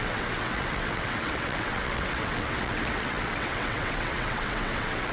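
A computer mouse clicking a few times at irregular intervals while points are selected and edited in CAD software. The clicks are faint over a steady background hiss and hum.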